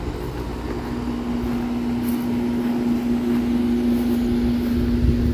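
Outdoor central air-conditioning condenser unit running: a steady electrical hum with fan noise, a little louder in the middle as the camera passes close to it. A soft bump about five seconds in.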